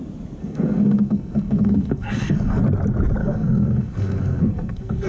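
Water splashing and sloshing with knocks against a plastic kayak hull as a catfish is grabbed at the side and hauled aboard by hand. A louder splash comes about two seconds in, and a short falling squeal near the end.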